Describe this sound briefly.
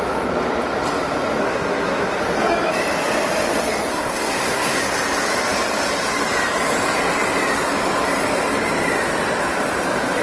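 Small-motor whine from an RC model tipping trailer's tipping drive as the loaded bed tilts up to dump wood chips.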